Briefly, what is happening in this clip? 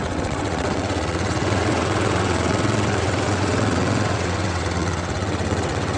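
Small boat engine running steadily under way.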